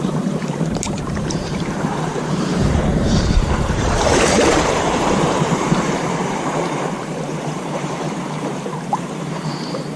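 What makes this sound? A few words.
sea waves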